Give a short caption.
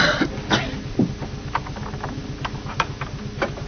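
Wooden door and its iron latch being handled.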